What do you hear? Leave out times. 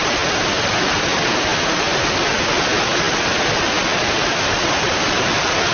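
Waterfall pouring over rocks, a dense, steady rushing hiss.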